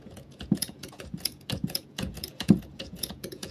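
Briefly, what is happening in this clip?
Metal clicking and rattling of lock-picking tools working in a brass euro-profile cylinder lock.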